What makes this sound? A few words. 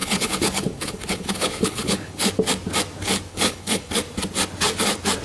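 scrub brush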